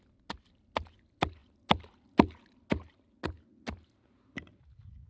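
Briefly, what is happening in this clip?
Hatchet chopping in a long series of sharp blows.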